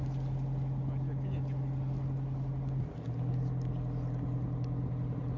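Boat engine running at a steady pitch, a low even hum that dips briefly and settles a little lower about two and a half seconds in.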